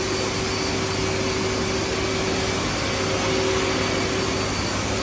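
Steady hum and even rush of air from cooling or ventilation equipment, with a constant low hum and a fainter higher tone, unchanging throughout.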